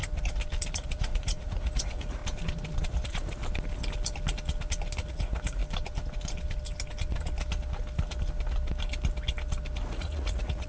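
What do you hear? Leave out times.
A person eating close to the microphone: chewing.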